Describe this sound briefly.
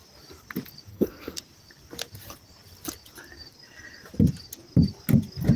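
Crickets chirping steadily in a high, pulsing trill.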